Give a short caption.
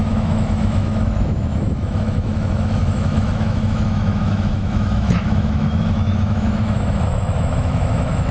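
Caterpillar 825 pad-foot compactor's diesel engine running under load, a loud, steady heavy rumble.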